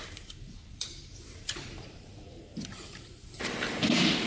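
Metal hand-tool work on a motorcycle front axle: a few light metallic clicks of an open-end wrench on the fork's axle clamp bolts, then a louder metallic knock near the end as the front axle is slid through the wheel hub.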